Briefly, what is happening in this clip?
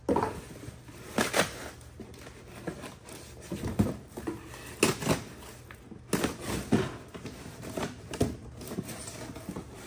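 Unpacking sounds: cardboard boxes and plastic-bagged parts being handled, with irregular rustles, clicks and light knocks.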